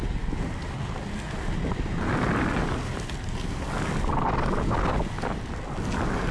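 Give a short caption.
Wind buffeting the microphone of a camera carried along by an inline skater, over the low rumble of skate wheels rolling on worn, cracked asphalt.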